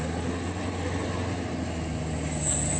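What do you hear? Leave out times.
Off-road 4x4 engine revving up and down as it drives out through deep mud, with a high whine rising and falling above it.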